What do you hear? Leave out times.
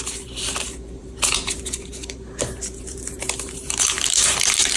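Yu-Gi-Oh booster pack wrapper crinkling and being torn open. Soft scattered rustles come first.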